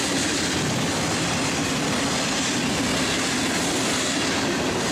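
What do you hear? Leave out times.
Freight train cars rolling past close by at speed: the loud, steady noise of steel wheels running on the rails.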